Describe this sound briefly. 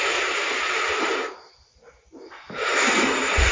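Slow, heavy human breathing close to the microphone.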